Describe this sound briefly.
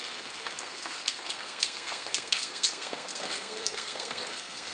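Rain falling: a steady hiss dotted with many sharp individual drop hits close by.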